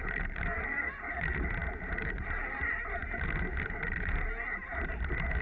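Wind buffeting the microphone of a camera on the bow of a moving rowing eight, with water along the hull and uneven surges about once a second.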